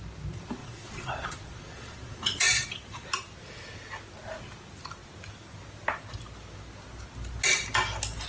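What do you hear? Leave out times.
Wooden chopsticks clicking and scraping against a pan while noodles are picked up: a few sharp clicks.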